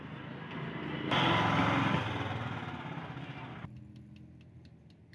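A motor vehicle engine running with a steady low hum. It grows louder about one and a half seconds in and then fades, and cuts off suddenly past the middle, leaving faint clicks.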